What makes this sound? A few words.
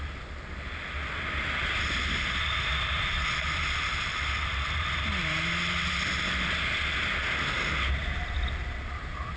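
wind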